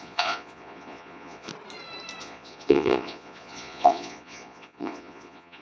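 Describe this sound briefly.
Kitchenware clinking and knocking against a nonstick pan of cashews and raisins frying in ghee, with several sharp knocks.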